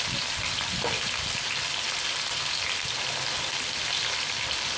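Black chicken pieces sizzling and crackling in hot oil in a steel wok, with light clicks of metal tongs against the pan as the pieces are turned, the sharpest about a second in.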